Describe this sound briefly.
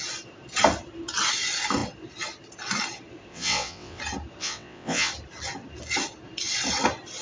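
Spatula scraping and stirring vermicelli being sautéed in ghee in a non-stick frying pan, in quick irregular strokes.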